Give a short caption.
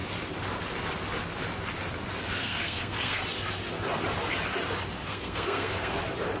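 Garden hose spray hissing and spattering on a personal watercraft's hull, rinsing off soap suds. The noise is steady and rises and falls in strength.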